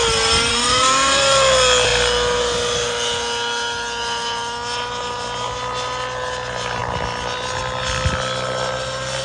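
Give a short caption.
Align 700XN nitro RC helicopter: its two-stroke glow engine and rotor give a steady high whine that dips and rises in pitch again and again as it passes and manoeuvres.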